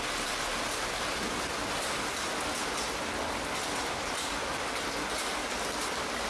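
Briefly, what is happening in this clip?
Steady rain falling.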